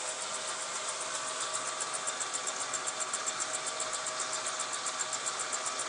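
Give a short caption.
Bridgeport milling machine running a homemade fly cutter with a single-point carbide cutter, taking a slow-feed facing cut across an aluminium Kawasaki S2 350 engine case deck. It makes a steady whine with a fast, even chatter of the cutter.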